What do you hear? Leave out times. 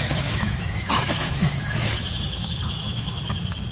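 Steady, high insect chorus of crickets or cicadas.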